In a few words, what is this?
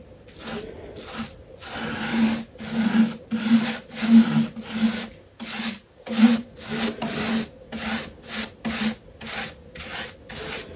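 paintbrush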